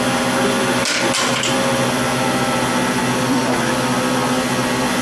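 Lionel 164 log loader running, its electric motor driving the chain conveyor with a steady hum. Three sharp clacks come about a second in, and one more near the end.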